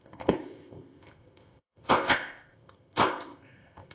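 Pneumatic 18-gauge nailer/stapler firing staples through fabric into a wooden chair seat: a lighter click near the start, then two sharp shots about a second apart.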